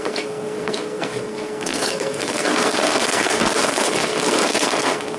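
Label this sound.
crisp packet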